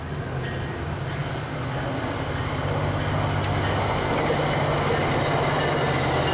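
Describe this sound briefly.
Amtrak San Joaquins passenger train passing: the steel wheels rumble on the rails and a low diesel locomotive drone grows steadily louder.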